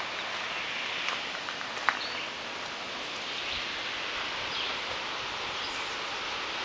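Steady outdoor ambience: an even hiss of leaves rustling in the breeze, with faint bird chirps and a brief sharp tick about two seconds in.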